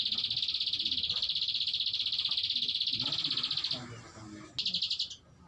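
Caged prenjak alang-alang, a prinia, singing a long, very fast pulsed buzzing trill (its 'ngebren'). The trill stops about three and a half seconds in, and a short burst of the same trill follows about a second later.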